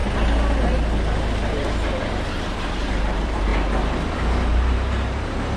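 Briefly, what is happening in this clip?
A motor vehicle engine running close by: a steady low rumble with street noise over it, much louder than the scene around it.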